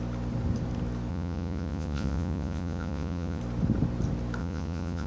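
Steady electrical hum from the recording microphone, with faint, scattered clicks of typing on a computer keyboard and a few soft low thumps.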